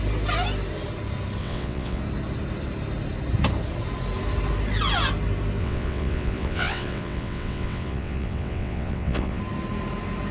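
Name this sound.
parking brake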